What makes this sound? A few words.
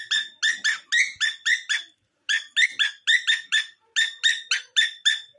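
parrot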